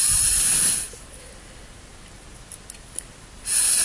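Breath blown hard through a drinking straw onto wet watercolour paint, pushing the drops across the paper into streaks. Two puffs of rushing air, about a second each: one at the start and one near the end.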